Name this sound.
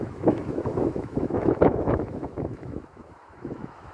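wind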